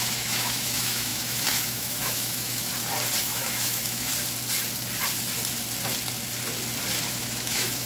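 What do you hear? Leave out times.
Fried rice with shrimp and vegetables sizzling in a stainless steel frying pan as it is stir-fried with a wooden spatula, mixing in the sauces just added. There are frequent light scrapes and taps of the spatula on the pan over a steady low hum.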